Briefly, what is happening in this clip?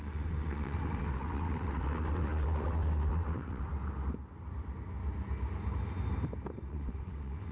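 Heavy engine running: a deep, steady rumble with a high whine that slowly rises and falls in pitch.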